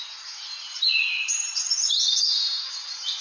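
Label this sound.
bird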